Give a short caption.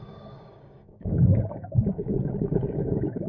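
Scuba regulator breathing underwater.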